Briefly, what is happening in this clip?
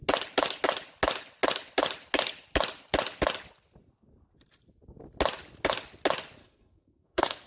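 Pistol shots fired in rapid strings.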